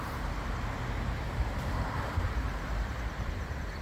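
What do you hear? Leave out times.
Outdoor background noise.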